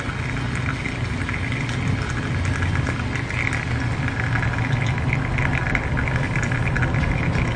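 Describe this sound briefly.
Technivorm Moccamaster drip coffee brewer brewing: water heating and percolating through the machine with a steady, fine bubbling patter.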